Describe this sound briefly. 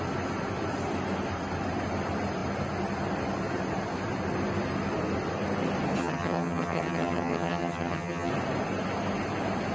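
Large Kirloskar centre lathe running steadily with its spindle at slow speed: an even machine hum under a steady wash of mechanical noise, with no change in pace.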